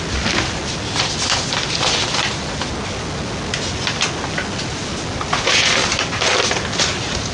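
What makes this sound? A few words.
paper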